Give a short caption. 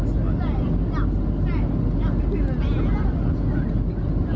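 Boeing 737-700 cabin noise heard from a window seat over the wing during landing: a steady rush of airflow and the CFM56 engines on final approach.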